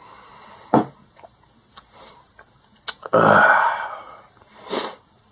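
A drinking glass set down on a tabletop with a sharp knock about half a second in, then a loud burp after drinking water, fading out over most of a second, and a shorter breath near the end.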